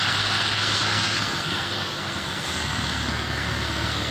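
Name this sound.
engine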